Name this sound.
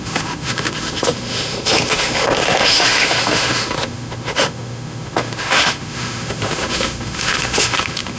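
paper pages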